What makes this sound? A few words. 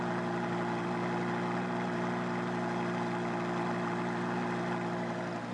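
car engine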